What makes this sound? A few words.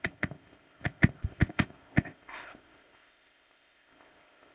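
knife chopping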